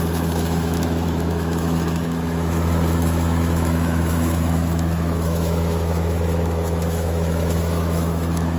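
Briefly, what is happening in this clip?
Ryobi 40V HP brushless electric lawn mower: a few clicks and knocks from its controls.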